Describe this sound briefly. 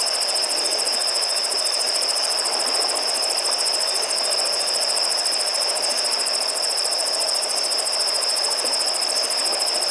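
Night chorus of crickets trilling steadily and without a break, a high continuous ring over a softer, even hiss.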